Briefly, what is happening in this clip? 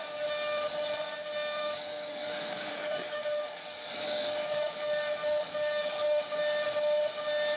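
CNC router spindle whining steadily as its carving bit cuts relief patterns into a solid wood door panel, with a constant hiss of cutting.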